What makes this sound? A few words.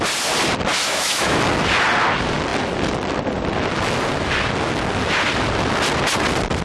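wind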